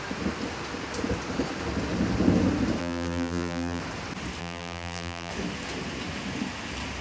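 Steady rain falling, with a low rumble that swells and fades about one and a half to two and a half seconds in.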